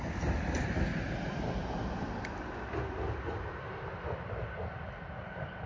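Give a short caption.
A vehicle crossing the nearby highway bridge.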